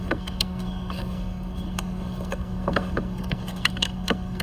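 Small scattered clicks and taps of a plastic wire connector and its leads being fiddled against a circuit-board header while it is lined up, over a steady low hum.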